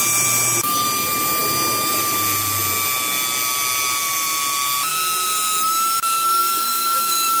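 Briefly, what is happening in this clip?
Electric die grinder with a pointed carving bit running at a steady high-pitched whine while it carves into wood, with the rougher noise of the bit cutting underneath.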